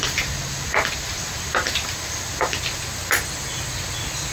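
Footsteps on a concrete floor: five faint, sharp taps at an even walking pace, a little under a second apart, over a low steady rumble.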